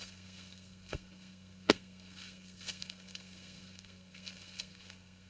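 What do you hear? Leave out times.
A few sharp knocks.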